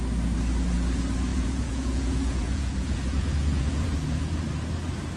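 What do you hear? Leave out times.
Floodwater rushing across a street, with a low engine rumble from cars pushing through it.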